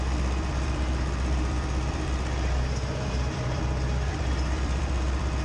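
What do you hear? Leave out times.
Ursus tractor's diesel engine running steadily under load, heard from inside the cab, as it pulls a seedbed cultivator across the field.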